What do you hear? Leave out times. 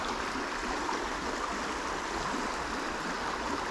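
Fast-flowing trout brook running high, its water rushing over a shallow rapid in a steady, even rush.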